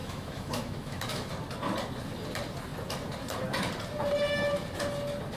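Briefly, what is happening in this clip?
Wooden chess pieces set down on boards and chess clock buttons pressed during blitz play: an irregular run of sharp clicks and knocks.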